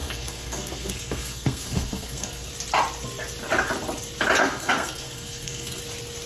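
Butter sizzling softly in a heating pan, with a few clinks and knocks of kitchen things being handled about three to five seconds in, over a faint steady hum.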